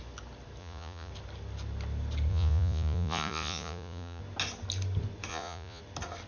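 Chewing a mouthful of soft buttered potato, with a low muffled rumble swelling around the middle and a few short clicks of a metal fork against a wooden bowl in the second half.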